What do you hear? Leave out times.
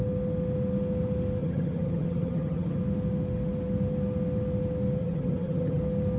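Cabin noise inside an Embraer regional jet on descent: a steady rush of airflow and turbofan engines with a constant whine.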